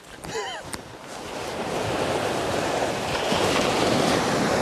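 Waves of the sea washing up a flat sandy shore, the hiss of the surf swelling after about a second and a half and then holding steady.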